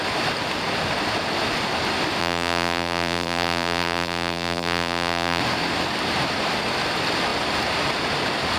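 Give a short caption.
Steady, loud rush of a shallow rocky river, water running over boulders and small rapids.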